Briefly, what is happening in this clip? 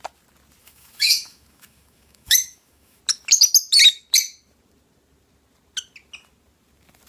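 Pet lovebirds chirping: short, sharp high-pitched calls at irregular gaps, some in quick clusters.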